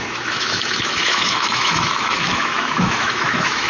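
Chicken legs and onions frying in hot vegetable oil in a skillet: a faint, steady sizzle, with a few light knocks of a fork against the chicken and pan.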